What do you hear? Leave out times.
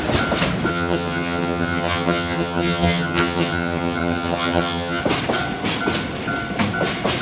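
Freight train of container flatcars rolling over a level crossing, the wheels clicking and rumbling over the rail joints.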